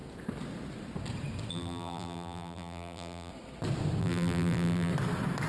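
Indoor five-a-side football in a sports hall: ball knocks and thuds on the hard floor, with a short high squeak about two seconds in, likely from a shoe. Nearly four seconds in, a much louder rush of noise starts suddenly and runs to the end, with a couple of sharp knocks in it.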